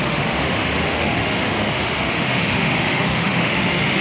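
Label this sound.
floodwater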